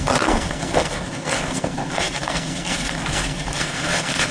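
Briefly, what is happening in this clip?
Kitchen paper towels rustling and crumpling as washed strawberries are laid on them and patted dry, with a few sharp knocks on the countertop.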